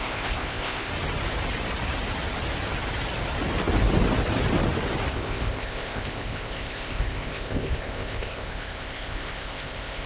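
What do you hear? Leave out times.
Heavy rain pouring steadily, with thunder rumbling low underneath.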